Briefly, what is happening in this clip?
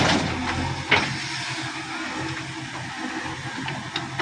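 JCB 3DX backhoe loader's diesel engine running steadily under hydraulic load as the backhoe works.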